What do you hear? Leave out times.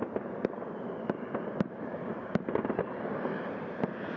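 Fireworks display: aerial shells bursting in a rapid, continuous string of sharp bangs over dense crackling, without pause.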